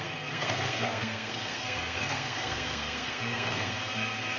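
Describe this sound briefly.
Electric hand mixer running steadily with a motor whine, its beaters whipping a mix of instant coffee, brown sugar and ice water in a glass bowl, with occasional faint clicks.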